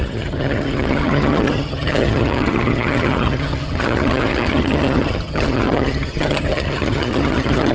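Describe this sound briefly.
Mountain bike descending a dirt singletrack: tyres rolling over the trail with the bike rattling, and many sharp knocks from bumps.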